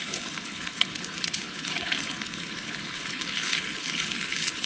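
Corn tortilla sizzling and crackling in fish juices in a stainless pan over a camping gas stove, with a steady hiss beneath the fine crackles. A light click just after the start.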